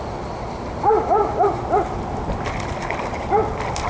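A quick run of four short yelps, each rising and falling in pitch, about a second in, and one more near three and a half seconds in, over a faint steady background.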